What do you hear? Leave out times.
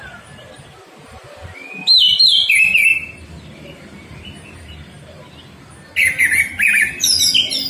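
Orange-headed thrush singing.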